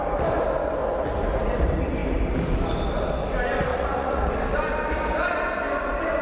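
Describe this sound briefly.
Voices calling out across a large indoor sports hall, with the thuds of a futsal ball being kicked and bouncing on the court floor.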